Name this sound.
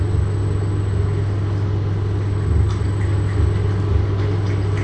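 kitten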